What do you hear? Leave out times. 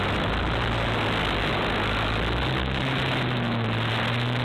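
RC model airplane's motor and propeller heard from the plane's onboard camera, under heavy wind rush.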